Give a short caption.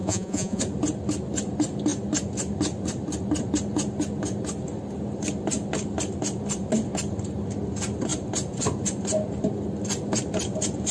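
Vegetable peeler scraping the skin off a hairy gourd (cit kwa), in quick, regular strokes, over a steady low hum.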